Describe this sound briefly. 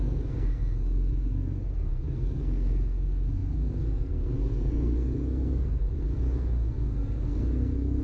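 Small motorcycle engine of a covered tricycle running under way.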